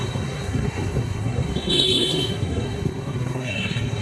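Motorcycle engine running at low speed under wind noise. A vehicle horn beeps once about one and a half seconds in, and a fainter honk sounds near the end.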